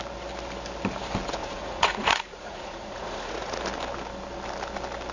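Handling noise from objects set down on the table close by: a few light knocks about a second in, then two short rustling scrapes about two seconds in, over a steady faint hum.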